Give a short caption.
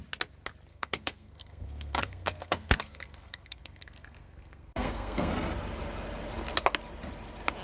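Car tyre slowly rolling over objects on asphalt and crushing them, close-miked: runs of sharp cracks and crackling as plastic bottles and toys give way, in several short cut-together segments.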